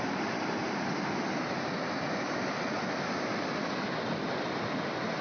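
Pacific surf breaking along a rocky shoreline, heard from the cliff above as a steady, even wash with no single wave standing out. A little wind is mixed in.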